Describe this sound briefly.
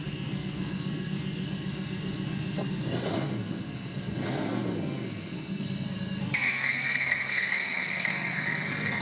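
Car engine running, heard from inside the cabin, its pitch rising and falling a couple of times as it is revved, with a few clicks early on.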